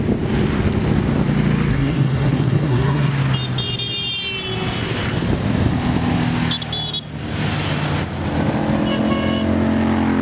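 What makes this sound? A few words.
motorcycle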